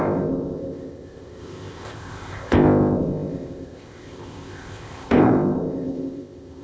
Sound effects > Objects / House appliances
METLImpt-Samsung Galaxy Smartphone, CU Giant Tub Nicholas Judy TDC
Giant metal tub impacts. Recorded at The Home Depot.
giant, metal, Phone-recording, tub